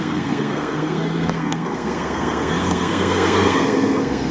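Jeep Wrangler Rubicon engine revving while it drives through soft sand, its pitch rising and falling with the throttle. A sharp click comes about one and a half seconds in.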